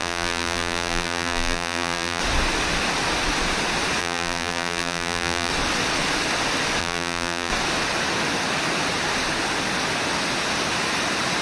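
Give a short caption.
Brooks Falls, a low, wide river waterfall, rushing steadily.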